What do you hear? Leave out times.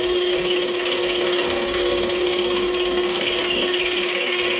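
Scroll saw running with its blade cutting through a thick wooden blank in a compound cut.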